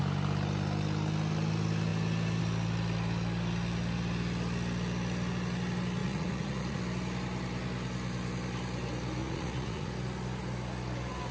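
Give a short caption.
Tractor diesel engines, John Deere and Kubota, labouring under full load in a tractor-pulling contest, front wheels reared off the ground. A steady low engine note runs throughout.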